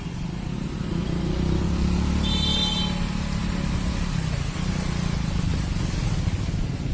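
Motorcycle engine running with a steady low rumble, and a short high-pitched horn beep about two and a half seconds in.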